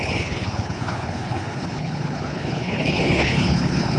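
Small motorbike and scooter engines droning as they pass close, growing louder toward the end as one comes near.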